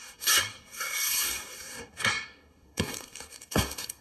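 A kitchen knife blade scraping as it is slid into a slot of a wooden self-sharpening knife block, with a sharp knock a little past halfway and a duller thump near the end.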